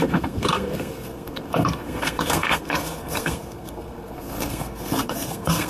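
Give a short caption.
Irregular clinks, taps and light knocks of small tools being handled and set down on a wooden workbench, including a pen-style soldering iron being picked up.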